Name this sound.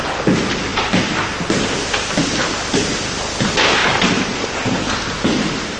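footsteps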